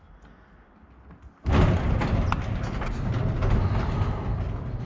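A motorized garage door opener starts up suddenly about one and a half seconds in and runs steadily as the sectional door rolls up its track, with a low hum and occasional clicks.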